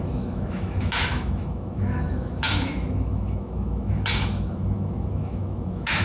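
Cartridge dispensing gun for bite-registration compound clicking sharply four times, about every one and a half seconds, as its trigger is squeezed to push the blue compound onto a bite fork.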